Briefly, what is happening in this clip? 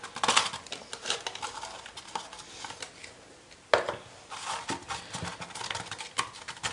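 Light clinks, taps and paper rustling from a teaspoon, a paper cone and a glass bottle being handled as baking powder is tipped into vinegar and the bottle shaken to mix.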